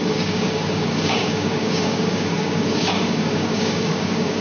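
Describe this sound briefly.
Steady low hum in a kitchen, with a few light metallic clinks from pots, a colander and a metal bowl being handled.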